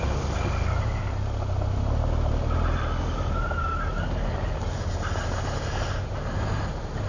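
Motorcycle engine running at low revs as the bike rides slowly through a shallow trail ford: a steady low rumble with a rushing noise over it.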